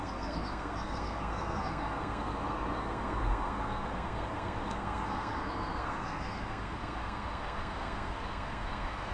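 Steam locomotive hauling a passenger train as it approaches, a steady rumble of exhaust and running gear growing a little louder. Small birds chirp in two brief runs of high, falling notes.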